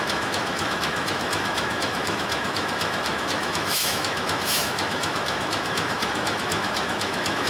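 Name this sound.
marine diesel engine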